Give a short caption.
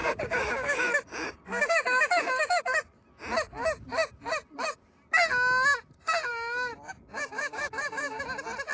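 Geese honking in rapid, loud runs of honks and clucks, several bursts broken by short pauses.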